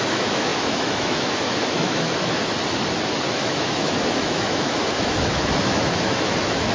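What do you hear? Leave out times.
Steady rushing noise of surf and wind, even throughout, with no distinct engine sound standing out.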